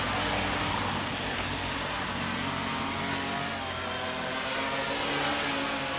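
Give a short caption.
Homemade quadcopter spraying drone hovering, its four propellers and motors droning steadily as several close tones that waver slightly in pitch while it holds position.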